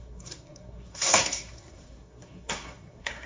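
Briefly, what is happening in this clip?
Crab pieces and shells clattering against the inside of a stainless steel pot as they are dropped in by hand: a string of irregular clicks and knocks.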